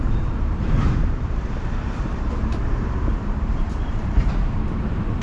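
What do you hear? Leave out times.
Outdoor street ambience: a steady low rumble of road traffic, with a few faint clicks scattered through it.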